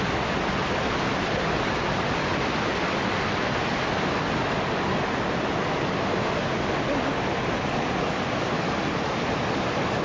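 Shallow river water rushing steadily over rocks and a low weir spillway: an even, unbroken rush.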